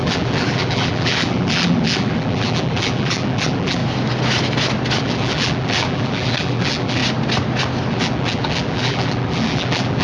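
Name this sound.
sandpaper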